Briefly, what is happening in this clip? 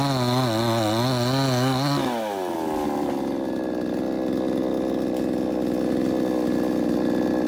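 Two-stroke gas chainsaw running hard and cutting through a pine trunk. Its engine pitch wavers and dips as the chain bites into the wood.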